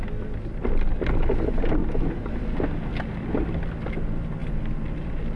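A Jeep's engine running steadily at low speed on a muddy, rutted forest track, with several knocks and thuds as the vehicle jolts over the ruts.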